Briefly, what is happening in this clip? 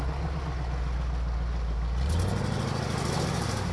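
Off-road Jeep engine running under load as it wades through water, with the wake splashing.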